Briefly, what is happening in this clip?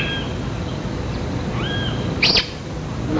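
Birds calling.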